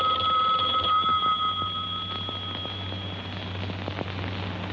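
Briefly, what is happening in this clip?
A telephone bell rings.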